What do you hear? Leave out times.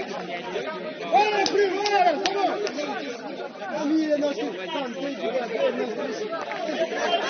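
Indistinct chatter of several voices talking over one another from football players and onlookers, with a couple of louder calls.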